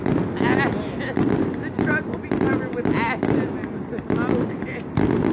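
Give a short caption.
Aerial fireworks display.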